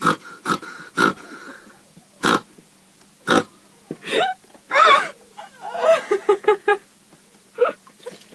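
People coughing and spluttering after taking a spoonful of dry ground cinnamon: a run of sharp single coughs about a second apart, then a busier stretch of short choked, rasping bursts.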